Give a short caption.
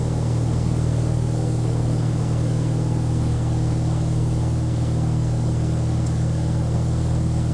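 Republic Seabee amphibian's single pusher engine heard from inside the cockpit as the plane runs on the water.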